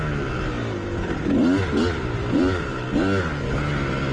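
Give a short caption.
2001 Kawasaki KX250's single-cylinder two-stroke engine being ridden hard, its pitch sweeping up and down over and over with the throttle and gear changes.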